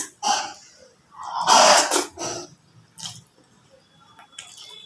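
Close-miked eating mouth sounds as a handful of rice and curry is taken: a loud, breathy mouth noise about two seconds in, then soft chewing and lip-smacking clicks.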